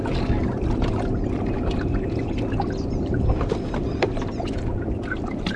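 Water slapping and splashing against the hull of a fiberglass bass boat, over a steady low hum, with scattered sharp splashes and clicks as a bass is fought to the side and scooped into a landing net.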